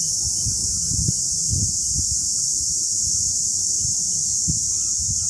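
Steady high-pitched insect chorus droning without a break, with faint low rumbles of wind on the microphone underneath.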